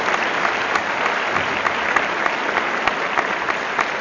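A large audience applauding, a dense steady clapping that starts suddenly.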